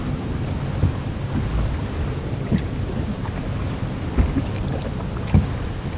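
Bass boat sitting on open water: a steady low wash of water and wind around the hull, with about five dull knocks on the hull or deck spaced a second or two apart.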